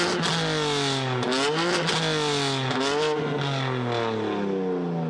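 Straight-six car engine free-revving with its exhaust valves open, very loud: about three revs, the pitch climbing and dropping each time, then easing slowly back down toward idle.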